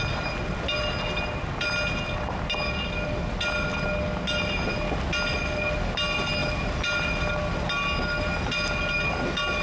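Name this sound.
locomotive bell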